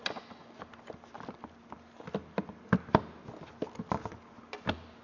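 A KTM 690 Enduro's stock plastic airbox being worked loose from the frame by hand: a scatter of light clicks and knocks of hard plastic, the two loudest about two and a half seconds in.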